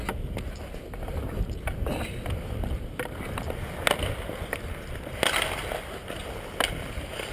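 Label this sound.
ice skates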